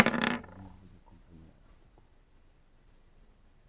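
Dice rolled onto a table: a brief clattering rattle of small hard objects, starting a moment in and lasting about half a second.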